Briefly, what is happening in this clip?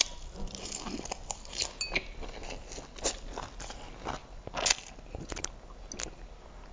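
Chewing and crunching of pan-fried dumplings with crisp browned crusts: an irregular run of crisp crackles and bites.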